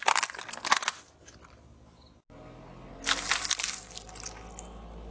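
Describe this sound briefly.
A car tyre rolling onto and crushing small objects, such as a plastic toy, in a string of separate episodes.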